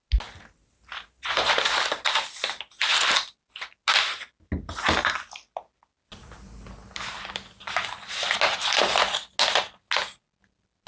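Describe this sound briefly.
Paper coffee-bean bag crinkling and rustling in short, irregular bursts as it is handled.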